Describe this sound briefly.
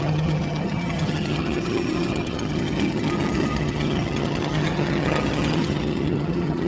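Case skid steer's diesel engine running steadily under hydraulic load, heard from inside the cab while the log grapple is worked.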